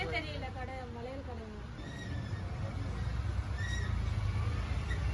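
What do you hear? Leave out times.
Indistinct voices over a steady low rumble.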